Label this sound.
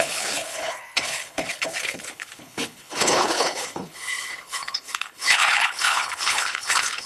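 nuts in bowl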